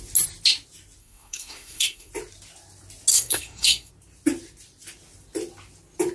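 Newborn monkey calling while it is held and washed: a few sharp, high-pitched squeals in the first four seconds, then short soft low cries about once a second.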